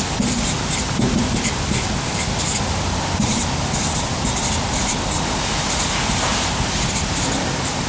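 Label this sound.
marker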